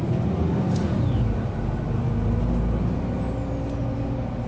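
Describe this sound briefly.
Solaris Urbino 12 city bus's Euro 6 diesel engine and driveline running steadily.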